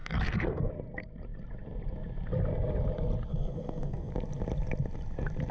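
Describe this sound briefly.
Sea water sloshing and gurgling around a camera in the waves, with irregular splashes as it dips in and out of the water.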